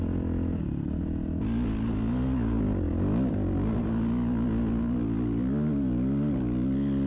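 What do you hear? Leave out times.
Dirt bike engine running while riding, its note wavering up and down steadily with the throttle.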